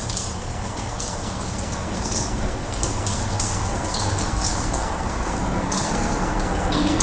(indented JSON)
{
  "title": "Park Road - Under the Bridge",
  "date": "2022-01-23 13:00:00",
  "description": "Recorded with a zoom h4n",
  "latitude": "41.67",
  "longitude": "-91.53",
  "altitude": "195",
  "timezone": "America/Chicago"
}